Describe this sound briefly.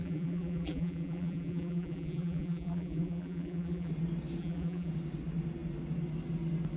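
A steady low hum with a few sharp clicks now and then.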